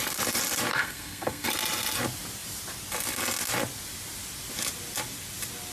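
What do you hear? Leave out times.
Arc welding a steel patch onto a Tadano truck crane's column.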